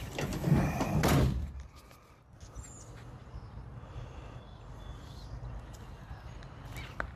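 A single loud thump about one and a half seconds in, followed by a faint low rumble.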